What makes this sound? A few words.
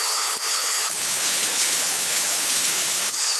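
angle grinder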